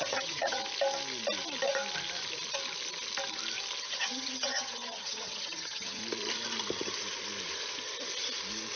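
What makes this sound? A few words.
frying food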